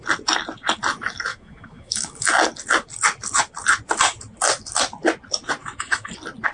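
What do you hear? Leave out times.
Close-miked crunchy chewing of raw vegetables: crisp crunches in repeated bursts of bites, with softer wet chewing between.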